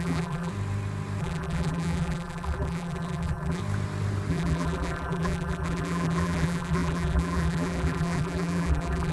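Outboard motor of a coaching launch running at a steady cruising speed, a low even hum.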